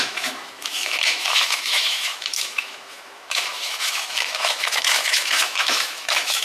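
US paper banknotes ($20 bills) being handled and sorted by hand: a run of crisp, short paper rustles and crinkles, with the sharpest snap of the paper about a third of half a second in.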